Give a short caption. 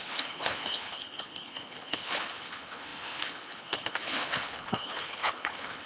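Handling noise of a canvas swag being set up: the canvas and mesh rustle in short bursts, with irregular light clicks and knocks from the spreader pole and its fittings being worked into place.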